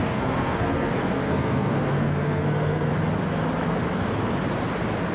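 Steady road traffic noise: a vehicle engine's low hum over road rumble, strongest through the middle of the stretch.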